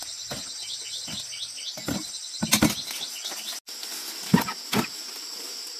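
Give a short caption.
Insects chirring steadily in a high, even trill, with scattered short knocks and rustles.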